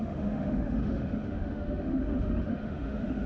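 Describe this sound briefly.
Alstom Citadis tram passing along the platform without stopping, its running rumble growing louder as it comes alongside.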